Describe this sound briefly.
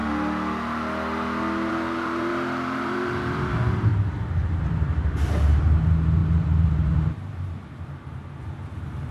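LS-based V8 in a BMW E36 M3 running under load on a chassis dyno during tuning, its rear tyre spinning the roller.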